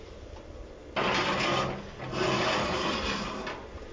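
A cast iron skillet and wire oven rack scraping as the skillet is slid into the oven: two grating scrapes, the first about a second in and a longer one just after.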